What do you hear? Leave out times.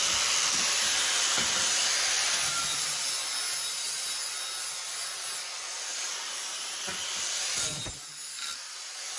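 A handheld power tool spins up and runs against the edges of a freshly cut faceplate, cleaning them up; its sound swells and dips as it is pressed into the work.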